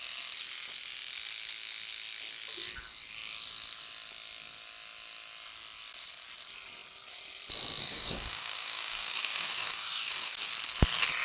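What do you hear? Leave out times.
Philips OneBlade QP1424 electric trimmer running, its blade buzzing steadily as it shaves stubble off the cheek and neck.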